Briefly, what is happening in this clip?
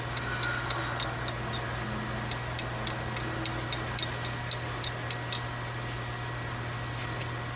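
Hand tool working on a Ford Expedition's steel CV axle shaft.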